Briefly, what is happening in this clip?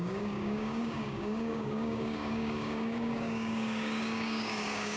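Diesel pulling truck's engine running at full throttle as it pulls a sled.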